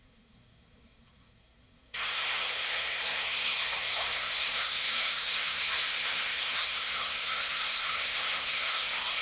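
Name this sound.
electric toothbrush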